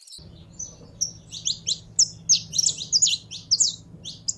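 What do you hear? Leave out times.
Saffron finch singing.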